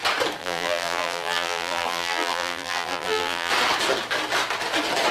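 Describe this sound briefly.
Latex twisting balloons rubbing against each other as they are handled and wrapped around one another: a continuous, uneven rubbing and scrunching with quick pulses.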